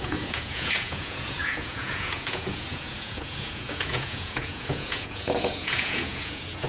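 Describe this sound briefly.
Whiteboard being wiped clean with a duster: faint rubbing strokes and a few soft knocks. Over it a steady, high-pitched cricket trill.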